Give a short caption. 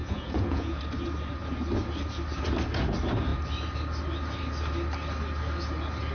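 Mack LEU garbage truck's diesel engine idling, with a steady whine over it, while a recycling cart is tipped into the front carry can.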